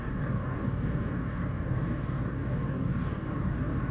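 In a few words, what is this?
vehicle engine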